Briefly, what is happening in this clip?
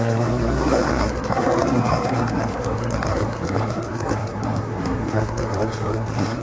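BMW E30 318is race car's 1.8-litre four-cylinder engine running at fairly steady revs, heard from inside the stripped cabin, with road and wind noise underneath.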